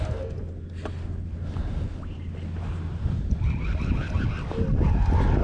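A conventional fishing reel being wound against a hooked rockfish that pulls back, with light irregular clicks over a steady low rumble.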